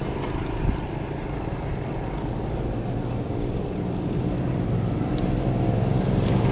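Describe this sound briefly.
Motor vehicle engines on a road over a steady road noise.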